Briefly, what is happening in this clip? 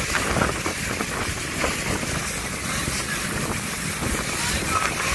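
Wind buffeting the microphone on a moving boat, with water rushing and splashing along the hull over a steady low hum.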